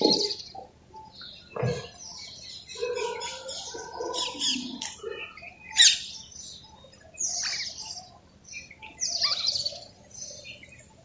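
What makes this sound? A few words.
house sparrow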